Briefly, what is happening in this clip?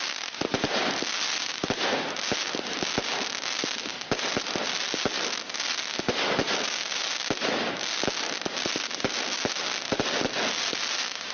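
Fireworks display: a dense barrage of bangs over crackling.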